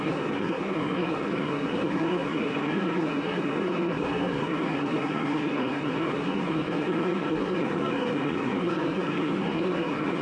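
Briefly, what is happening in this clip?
Steady motor hum of the 1:8 scale model vehicle carrying the camera as it drives around the course, a constant droning tone with no change in pitch.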